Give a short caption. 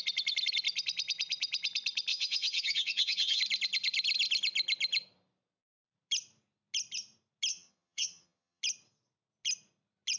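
Lovebird giving a run of sharp, separate chirps.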